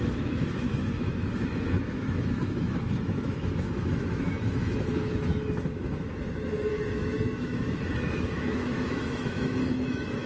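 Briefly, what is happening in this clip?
Norfolk Southern intermodal freight train's well cars rolling past close by: a steady rumble of wheels on rail.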